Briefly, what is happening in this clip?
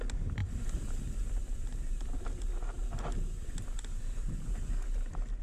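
Wind rumbling on a handlebar-mounted camera's microphone as a mountain bike rolls fast down a dirt and gravel trail, with tyre noise and scattered sharp clicks and rattles from the bike jolting over bumps.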